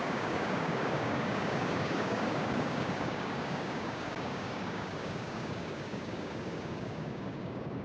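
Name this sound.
ocean waves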